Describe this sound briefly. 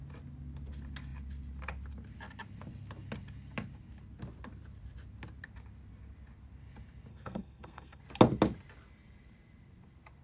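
Scattered clicks, taps and knocks of pliers working plastic retaining clips on a plastic rear package tray panel.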